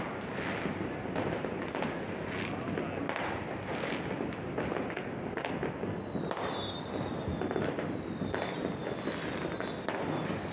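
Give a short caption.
Dense, continuous crackling and popping of many fireworks and firecrackers going off across a city, with sharper bangs scattered throughout.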